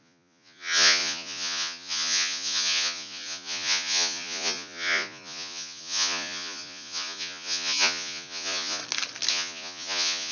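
Plastic wrapper of a Gansito snack cake crinkling and tearing as it is worked open by hand: a quiet start, then a dense run of irregular crackles from about a second in.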